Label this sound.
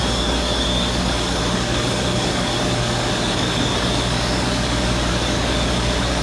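machinery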